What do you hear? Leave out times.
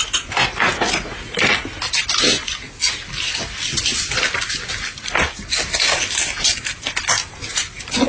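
Two people eating close to the microphone: chewing, slurping and lip-smacking in many short, irregular sounds, with occasional clicks of chopsticks and dishes.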